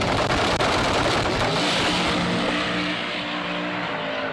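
Chevrolet V8 drag car launching off the start line and accelerating hard down the strip, very loud at first and fading somewhat near the end as it pulls away.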